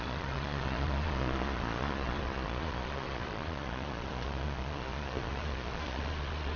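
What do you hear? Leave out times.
Wind buffeting the microphone.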